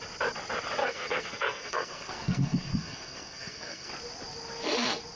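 A dog panting rapidly close by, about four breaths a second, fading out about one and a half seconds in. A steady high insect drone runs underneath.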